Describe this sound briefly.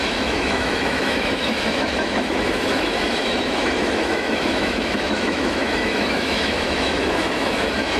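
Empty freight cars of a trash-container train rolling past at speed, with a steady noise of steel wheels running on the rails.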